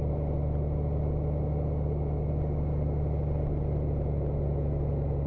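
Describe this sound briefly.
Road vehicle driving at a steady speed.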